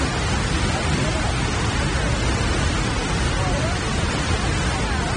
Pretorialaan, Rotterdam, Netherlands - Markt Afrikaanderplein
Wednesday´s market. Recorded with binaural Soundman mics
29 December 2021, 14:00